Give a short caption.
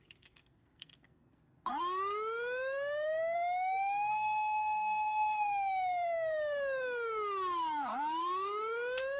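Toy ambulance sirens.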